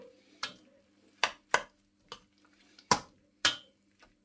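A metal spoon stirring beef mince and chopped vegetables in a stainless steel wok: about seven irregular scrapes and knocks of metal on metal.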